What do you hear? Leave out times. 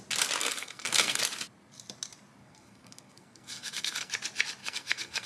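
Close handling sounds: two light knocks, a loud burst of rustling or crinkling.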